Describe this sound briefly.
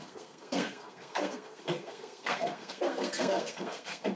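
Bowls and dishes clattering and clinking in a kitchen sink as a puppy climbs among them and licks them clean, with a few short vocal sounds from the dog.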